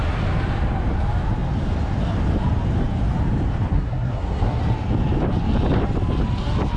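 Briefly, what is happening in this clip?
Wind rushing over the microphone on a moving Sur-Ron electric dirt bike.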